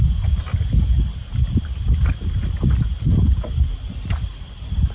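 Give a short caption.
Wind buffeting the microphone in an uneven, gusting low rumble, over a faint steady high-pitched whine.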